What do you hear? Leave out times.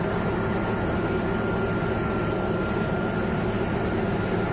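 John Deere T670i walker combine running steadily while harvesting wheat: a continuous, unchanging engine and threshing hum.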